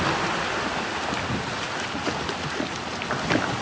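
Open-water ambience: a steady hiss of wind on the microphone and water around the boat, with a few faint short sounds in the distance.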